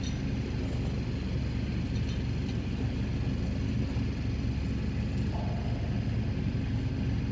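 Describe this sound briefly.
An engine running steadily with a low, unbroken drone and a few faint ticks.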